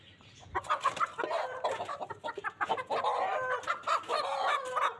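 Aseel chickens clucking, a busy run of short calls starting about a second in.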